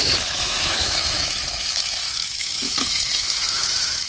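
Water streaming out of a plastic bucket with holes in it and splashing onto grass as the bucket is emptied: a steady hiss, loudest at the very start.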